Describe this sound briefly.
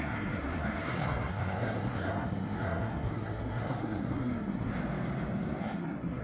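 Airbus A330-300 twin-jet on takeoff, its two Pratt & Whitney PW4000 turbofans at takeoff thrust as it lifts off and climbs away.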